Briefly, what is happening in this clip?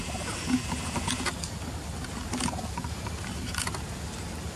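Scattered light taps, clicks and rustles as young macaques scamper and scuffle over stone blocks and leaves.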